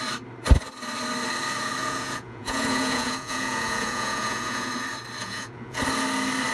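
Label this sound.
wood lathe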